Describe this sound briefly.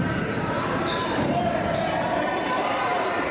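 Basketball game sound in a large gym: a basketball bouncing on the hardwood court amid echoing voices of players and crowd.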